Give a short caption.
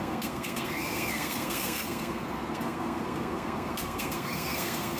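Automatic arch strapping machine banding stacks of cartons.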